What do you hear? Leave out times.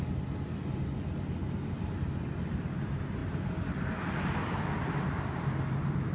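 Diesel-hauled passenger train rolling past: a steady rumble of locomotives and passenger cars on the rails.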